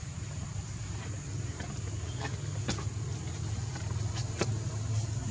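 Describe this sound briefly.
A steady low rumble, like a motor running nearby, with a thin steady high whine above it and a few faint clicks.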